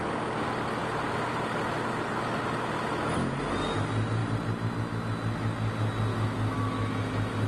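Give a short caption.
Diesel multiple unit's engine idling steadily.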